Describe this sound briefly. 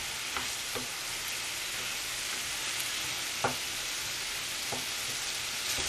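Julienned radish sizzling as it stir-fries in a frying pan, a wooden spatula stirring it with occasional light knocks against the pan.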